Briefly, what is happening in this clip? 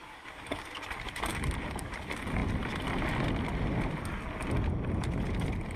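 Mountain bike descending dirt singletrack at speed: steady wind buffeting on the microphone, with the tyres rumbling over the trail and frequent sharp clicks and rattles from the bike over bumps.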